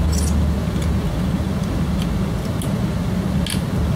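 Razor blade clicking and scraping against a fluted Rolex bezel as it is pried up from the case: a few faint, sharp ticks, the clearest about three and a half seconds in.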